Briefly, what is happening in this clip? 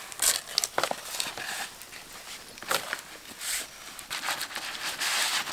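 A large banana leaf rustling as it is handled and spread flat on a wooden table, with a few sharp crinkles.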